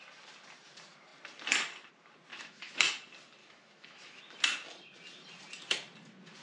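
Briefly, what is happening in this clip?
Cliq compact folding camping chair being set up.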